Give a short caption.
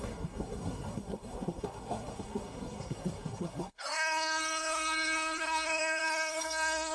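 Passenger train running along the rails with a steady rumble and clatter.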